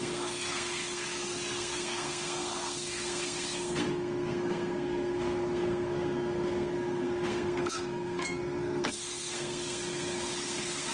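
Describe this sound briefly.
Bead-blast cabinet in use: a compressed-air nozzle blasts glass beads against an aluminium engine cover in a loud, steady hiss, over a steady hum.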